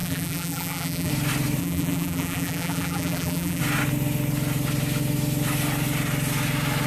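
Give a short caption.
A truck-mounted carpet cleaner's vacuum runs steadily through the hose, while a handheld upholstery tool sprays and extracts on the fabric in repeated strokes, its hiss swelling and fading with each pass.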